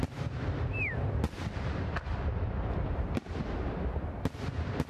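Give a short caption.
Daytime aerial firework shells bursting in a dense, continuous barrage.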